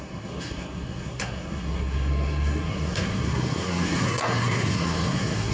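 Light metal clicks and taps as a small engine's carburetor and gasket are handled and fitted by hand, the sharpest about four seconds in, over a low background rumble that swells about one and a half seconds in.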